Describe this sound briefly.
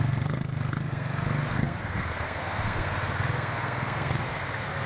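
Floodwater rushing across a road: a steady, even rushing noise.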